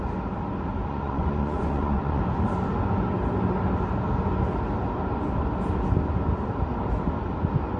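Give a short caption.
Steady hum of city road traffic heard from a high window, a wash of engines and tyres with no single vehicle standing out.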